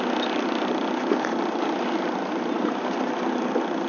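Steady low engine hum, with a single knock about one and a half seconds in.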